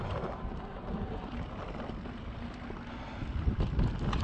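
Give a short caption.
Wind buffeting the microphone over the steady rumble of an electric mountain bike's tyres rolling on a dirt trail, with a few sharp rattles from the bike over bumps.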